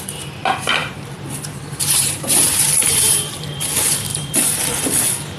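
Slotted plastic spatula stirring whole spices, mostly coriander seeds, as they dry-roast in a hot frying pan. The seeds rattle and scrape against the pan in uneven strokes, with a few sharper clicks.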